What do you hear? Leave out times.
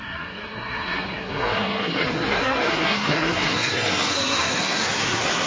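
Embraer Praetor 600 business jet's twin turbofan engines at takeoff power: a thin high whine is heard first.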